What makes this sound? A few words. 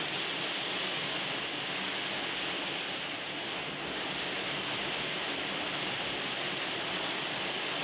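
rain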